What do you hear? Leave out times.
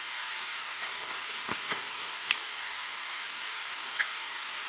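Soccer ball being kicked about on artificial turf.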